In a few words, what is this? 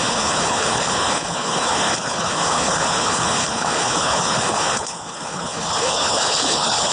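creek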